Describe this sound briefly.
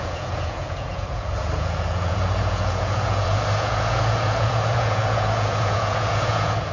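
Heavy diesel engine of earthmoving equipment running.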